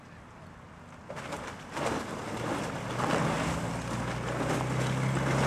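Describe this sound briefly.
Small workboat breaking through thin canal ice: its engine running under load with churning water and ice floes.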